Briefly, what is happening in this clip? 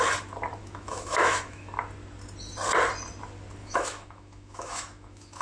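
Knife chopping sweet potato on a wooden cutting board.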